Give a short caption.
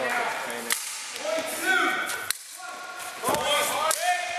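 Men's voices shouting and calling out repeatedly, broken by several sharp knocks.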